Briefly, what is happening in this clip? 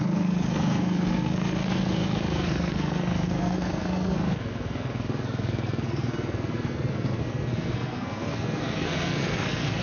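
Small motorcycle and scooter engines running and passing close by, their pitch shifting as they ride.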